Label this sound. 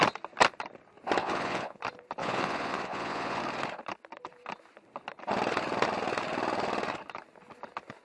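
airsoft gun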